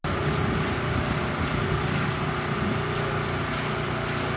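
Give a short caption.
Diesel engine of a parked road-marking truck idling steadily, with wind on the microphone.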